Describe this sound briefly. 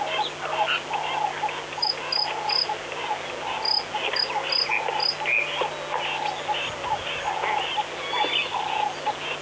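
Wild birds calling.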